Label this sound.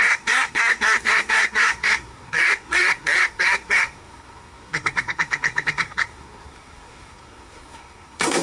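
duck call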